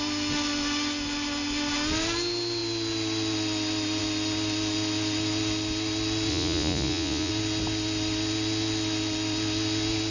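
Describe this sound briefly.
Electric motors and propellers of a small FPV drone, heard from the camera on board.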